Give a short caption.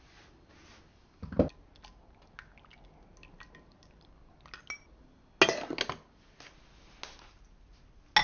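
Kitchen handling sounds: a spoon and other utensils clinking and scraping against ceramic bowls, and a pot lid lifted and set down, as scattered sharp taps and clatters.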